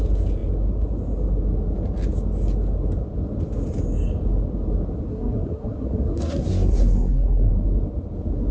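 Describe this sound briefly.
Steady low engine and road rumble of a truck driving slowly, heard from inside the cab.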